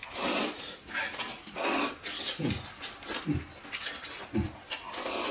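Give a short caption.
Close-miked eating sounds.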